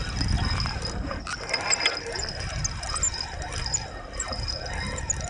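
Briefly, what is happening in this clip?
Wind buffeting the microphone as a fluctuating low rumble, with a thin, steady high-pitched whine running through it.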